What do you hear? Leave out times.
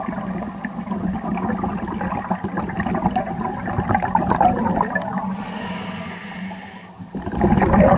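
Scuba diver breathing through a regulator underwater.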